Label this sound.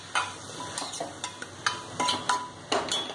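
stirring spoon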